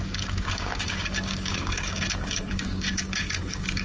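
Small metal parts clicking and clinking in the hands, many light irregular clicks as an LED work light and its mounting hardware are fitted into place, over a steady low hum.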